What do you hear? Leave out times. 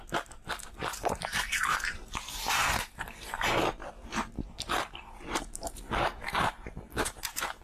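Close-miked biting and chewing of a block of porous, foamy ice.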